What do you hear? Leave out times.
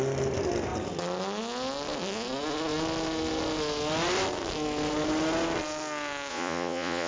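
Toyota Starlet drag cars: an engine revving hard through a tyre-squealing burnout.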